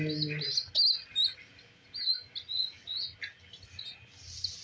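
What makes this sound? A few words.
pigeon squab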